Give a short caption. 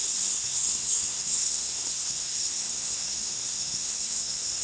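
Steady high-pitched chorus of tropical crickets and cicadas.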